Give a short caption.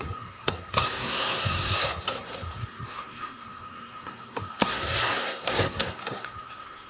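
Electric drill with a screwdriver bit driving screws that fix an office chair's backrest to the seat.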